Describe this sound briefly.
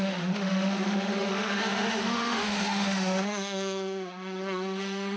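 Turbocharged 1.6-litre four-cylinder R5 rally cars, among them a Hyundai i20 R5 and a Citroën DS3 R5, one after another at full attack through tight corners. The engines rev up and drop back through quick gear changes, with tyres squealing at times. The sound jumps abruptly from one car to the next several times.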